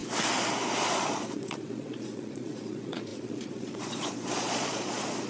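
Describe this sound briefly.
Soft rustling and handling noise from hands moving over a cotton blanket and arranging plastic pacifiers, in several short stretches.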